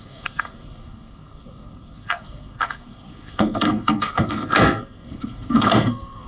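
Plastic cassette shell clicking and rattling as it is slotted into the open cassette door of a Yamaha KX-380 deck, with the sharpest click about two-thirds of the way in, then a second clatter as the door is pushed shut near the end. A faint steady tone follows the closing.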